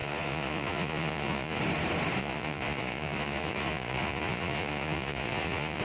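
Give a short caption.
Steady engine and road noise inside the driver's cab of a coach bus at highway speed.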